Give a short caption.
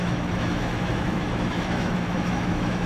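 Schwarzkopf Speed Racer coaster train climbing its electric spiral lift: a steady hum from the lift drive, with wheels rumbling on the steel track.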